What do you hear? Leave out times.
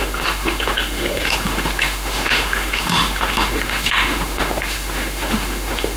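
Close-mouthed eating: chewing of rice and stir-fried chicken with bamboo shoots and mushrooms, with many sharp, irregular wet clicks and small taps, a couple of them louder.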